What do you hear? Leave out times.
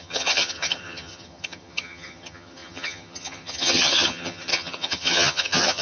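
Plastic wrapper of a Prizm baseball trading-card pack crinkling and tearing as gloved hands open it.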